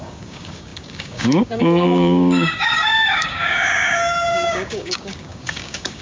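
A rooster crows once, a long call that starts about two and a half seconds in and falls slightly at the end. Just before it comes a man's short low hummed 'mmm'. A couple of light clicks follow near the end.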